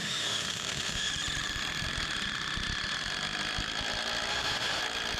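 DeWalt DCD991 brushless cordless drill driving a Speed Binders Torque Drive 9200 screw-type chain binder, its motor running with a steady whine as the binder pulls the chain tight, with irregular low knocks underneath from about a second in. The drill stops suddenly near the end.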